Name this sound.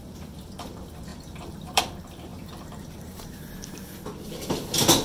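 dishwasher rack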